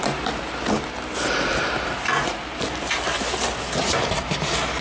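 A cardboard mailing box being cut and torn open by hand: irregular crackles, scrapes and sharp snaps of cardboard, with a stretch of rustling scrape a little past a second in.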